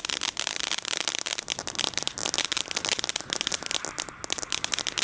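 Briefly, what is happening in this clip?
"Dancing With Ghost" firework fountain spraying sparks.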